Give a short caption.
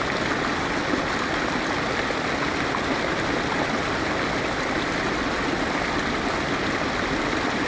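Steady, even rushing noise like flowing water.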